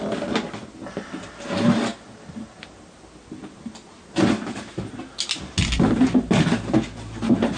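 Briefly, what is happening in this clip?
Cardboard boxes of trading cards being handled and set down.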